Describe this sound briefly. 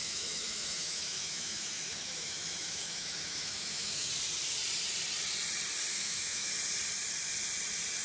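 CNC plasma torch cutting steel plate: the plasma arc makes a loud, steady hiss over a low hum.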